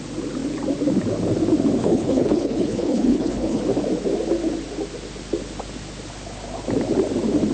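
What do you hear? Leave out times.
Scuba diver's exhaled air bubbling out underwater.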